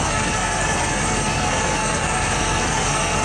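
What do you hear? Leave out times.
Ford 7610 tractor's four-cylinder diesel engine idling steadily.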